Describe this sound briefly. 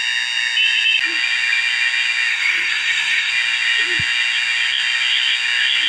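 Steady high-pitched chorus of frogs and insects.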